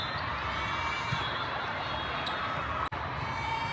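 The din of a crowded hall at a volleyball tournament: steady crowd chatter with volleyballs being hit and bouncing on the courts, a few sharp smacks standing out. The sound cuts out for an instant about three seconds in.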